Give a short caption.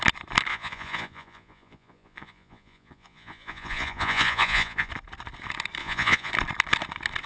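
Handling noise from a loosely mounted action camera on a dog's back: the camera scraping and rustling against the fur and rattling in its mount as the dog moves, irregular and scratchy, with two short lulls when the dog goes still.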